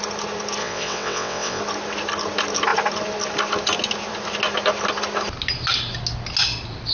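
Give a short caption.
Metal tools clinking and clicking against a car's rear brake caliper as a piston-retraction tool is fitted and wound in to push the caliper piston back for new pads.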